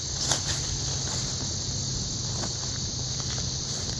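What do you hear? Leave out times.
Steady, high-pitched chorus of insects singing in the woods, with footsteps through the undergrowth and a few sharp snaps.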